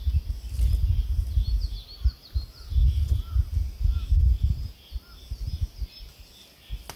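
Small birds chirping and calling again and again, over a low rumble that swells and fades. Two sharp clicks, one just after the start and one near the end.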